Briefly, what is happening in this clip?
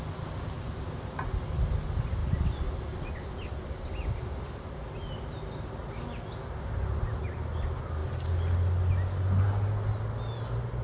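Honeybees buzzing around an open hive as a frame of comb is lifted out.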